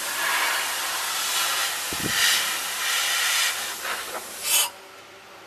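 Compressed air hissing loudly and steadily, swelling briefly just before it cuts off suddenly about four and a half seconds in. A single dull knock sounds about one and a half seconds in.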